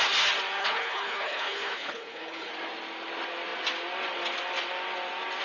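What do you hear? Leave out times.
Subaru Impreza WRX STI rally car's turbocharged flat-four engine, heard from inside the cabin at full stage pace: the revs climb and drop again and again through gear changes and braking. Several short bursts of louder noise break through over the engine.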